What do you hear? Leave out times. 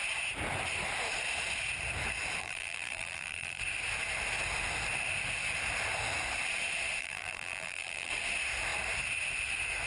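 Freefall airflow rushing over the camera microphone, loud and steady.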